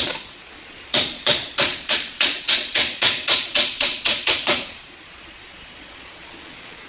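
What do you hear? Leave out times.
Hammer driving nails into the wooden roof-truss frame of a tree house.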